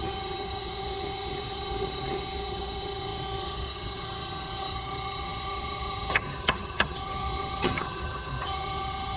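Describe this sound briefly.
Peerless VB-1820XL vertical band saw running under its three-phase motor, a steady hum and whine held at one pitch.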